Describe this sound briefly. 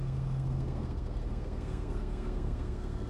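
A vehicle's engine running with a steady low drone and rumble.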